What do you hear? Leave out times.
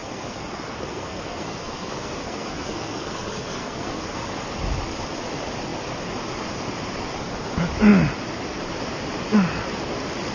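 Shallow creek water rushing steadily over rock ledges and riffles, loud enough to drown out a voice.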